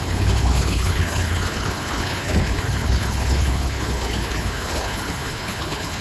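Steady machine drone, a low rumble under a broad hiss, with a single click about two seconds in.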